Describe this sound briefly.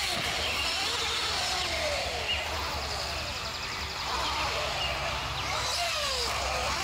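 Associated B5M, a 1/10-scale electric two-wheel-drive RC buggy, running laps on a dirt track: its motor whine rises and falls with the throttle over tyre and dirt noise, swelling several times as it passes close by.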